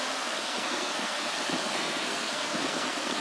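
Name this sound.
hiss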